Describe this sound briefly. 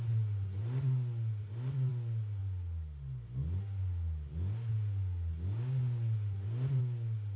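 2022 Honda Civic RS's 1.5-litre turbocharged four-cylinder breathing through an aftermarket catback exhaust with dual exits, blipped repeatedly while parked.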